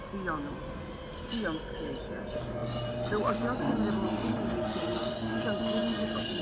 Berlin, Zions church, info terminal - berlin, zions church, info terminal
at the walkway to the church.the sound of an info terminal with several international languages describing the political history of the church.
At the end overwhelmed by the sound of a passing by tram.
soundmap d - social ambiences and topographic field recordings
Berlin, Germany, February 2012